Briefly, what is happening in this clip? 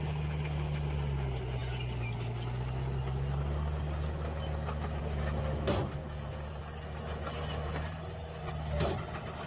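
Heavy diesel engines of a dump truck and a bulldozer running steadily.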